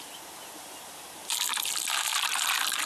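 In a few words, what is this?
drain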